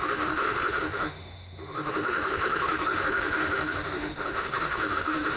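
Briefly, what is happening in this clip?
HB pencil shading on paper: continuous graphite rubbing strokes in two stretches.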